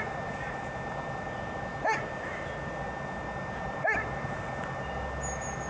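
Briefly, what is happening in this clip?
A dog barking.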